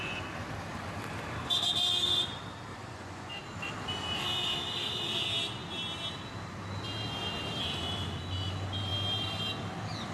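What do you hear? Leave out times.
Busy road traffic: motorcycles and other vehicles passing with a steady low rumble, and frequent short horn honks throughout.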